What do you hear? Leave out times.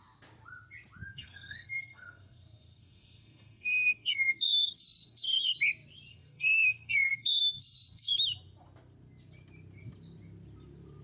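A male Oriental magpie-robin singing.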